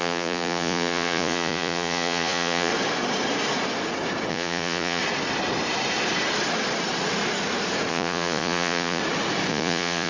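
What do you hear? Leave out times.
Freight train of open coal wagons rolling past at close range: a steady, loud noise of wheels running on the rails, with a faint wavering high squeal from the wheels over it.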